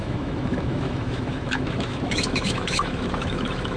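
Water trickling steadily from a running deck hose, with a few light clicks about two to three seconds in.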